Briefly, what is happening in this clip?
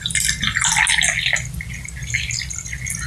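Tea poured in a thin stream into a ceramic cup, faint trickling and splashing as it fills.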